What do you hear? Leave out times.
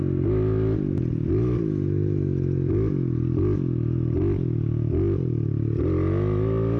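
125cc dirt bike engine being ridden hard, its pitch rising and falling again and again as the throttle is opened and closed.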